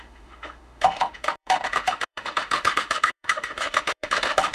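A fork beating an egg in a plastic bowl: fast, steady clicking of the fork against the bowl, starting about a second in.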